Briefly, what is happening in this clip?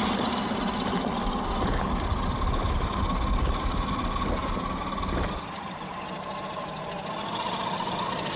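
A 1/10-scale RC crawler's 540-size 27-turn electric motor and gear drivetrain whine steadily as the truck drives over rough ground.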